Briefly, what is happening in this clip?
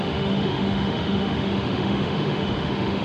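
Steady hum of a stopped W7 series Shinkansen train's onboard equipment running while it stands at the platform. It is a constant low drone with a thin, high steady whine over it.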